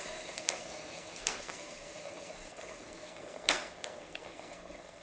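Liquid nitrogen boiling off with a steady sizzling hiss around an aluminum tube immersed in it to chill it; the hiss slowly fades as the boiling subsides. A few light clicks, the sharpest about three and a half seconds in.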